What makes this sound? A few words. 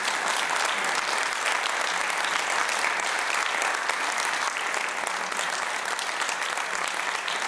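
applause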